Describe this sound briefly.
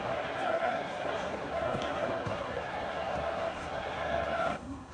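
Footballers shouting short calls to each other during a small-sided game on artificial turf.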